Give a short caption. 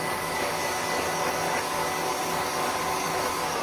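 Electric stand mixer running steadily at speed with a motor whine, beating eggs and vanilla into creamed butter and sugar.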